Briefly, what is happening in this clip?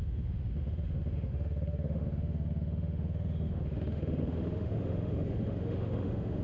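Motorcycle engine running under way, with steady wind and road noise.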